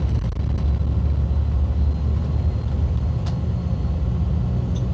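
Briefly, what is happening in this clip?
Diesel engine and road noise of an MCI D4505 intercity coach, heard from inside the cabin while cruising on the highway.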